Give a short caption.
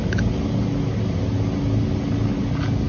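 Steady low rumble of road traffic with a faint steady hum, and a few faint short ticks scattered through it; no meow is heard.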